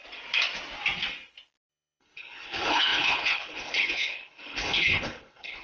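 Metal ladle scraping and clinking against the inside of an aluminium pressure cooker as spice powders are stirred into the masala, in three or four separate bouts of stirring.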